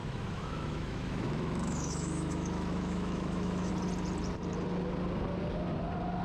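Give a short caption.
Go-kart engine running at speed, its pitch climbing and falling again and again as the kart accelerates and slows.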